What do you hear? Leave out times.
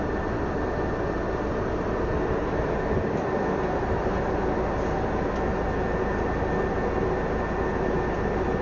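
Steady, unbroken drone of a vehicle's engine and air conditioning running, with faint indistinct voices under it.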